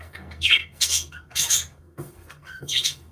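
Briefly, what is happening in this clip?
A flock of budgerigars chirping and squawking.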